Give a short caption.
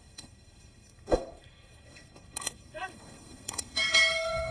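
Metal knocks and clicks from hands working on an old farm machine.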